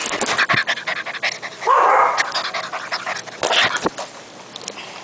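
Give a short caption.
Golden retriever puppies panting close to the microphone.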